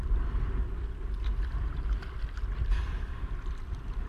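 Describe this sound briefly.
Choppy sea water sloshing and splashing around a windsurf board and its sail lying in the water, with wind rumbling on the microphone.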